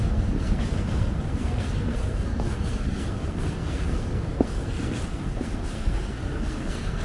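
Footsteps on pavement, a faint repeated scuffing, over a steady low hum of city background noise.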